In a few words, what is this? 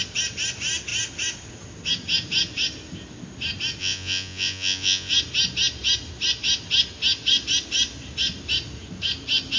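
animal calls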